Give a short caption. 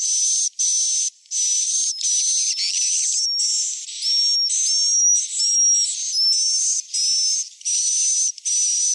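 Recorded edible-nest swiftlet calls used as a lure to call swiftlets into a nesting house.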